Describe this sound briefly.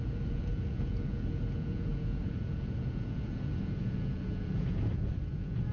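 Cabin sound of a Boeing 737-700 landing.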